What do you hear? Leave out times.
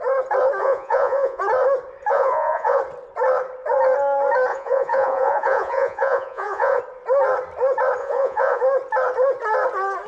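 Coonhounds barking at a tree they have treed on: a fast, unbroken run of overlapping barks from more than one dog, the treeing chop that tells hunters the hounds have a raccoon up the tree.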